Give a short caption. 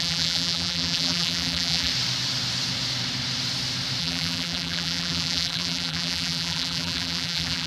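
Combine harvester running steadily while harvesting: a constant engine hum under the broad rush of the threshing machinery.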